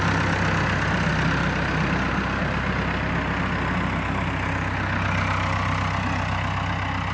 tractor arriving - tractor leaving
stafsäter recordings.
recorded july, 2008.